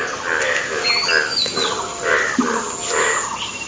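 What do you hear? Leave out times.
Several songbirds chirping and singing in a busy chorus.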